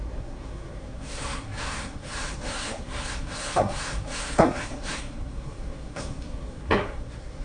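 Paintbrush scrubbing acrylic paint onto a stretched canvas: a series of scratchy rubbing strokes, about two or three a second, with three sharp knocks about three and a half, four and a half and six and a half seconds in.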